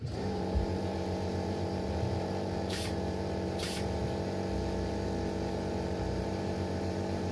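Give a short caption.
Pneumatic brad nailer firing six sharp shots in pairs as it drives brads into thin wooden slats.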